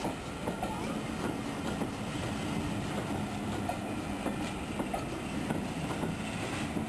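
A train of passenger coaches rolling past close by, its wheels clattering over the rail joints in a steady, continuous run.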